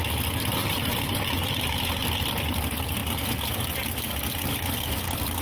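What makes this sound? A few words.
car engine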